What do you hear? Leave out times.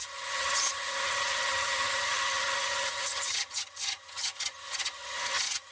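Bolts being run into the dog-clutch housing on a Dana 44 front axle with hand tools.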